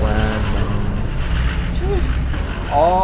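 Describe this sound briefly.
Low, steady engine rumble of a pickup truck rolling slowly, heard from inside the cab, with short bits of voices now and then.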